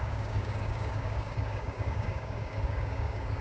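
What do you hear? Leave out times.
Distant farm machinery harvesting barley, a faint steady drone, under wind rumbling and buffeting on the microphone.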